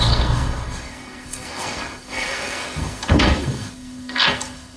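Wooden bathroom wall-cabinet door being opened: a sharp knock about three and a half seconds in, then a weaker one a second later, in a quiet room. Outdoor background noise fades out over the first second.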